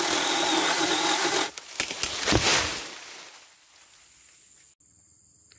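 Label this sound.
chainsaw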